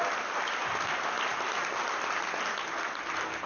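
Audience applauding after a recited couplet, the clapping thinning out near the end.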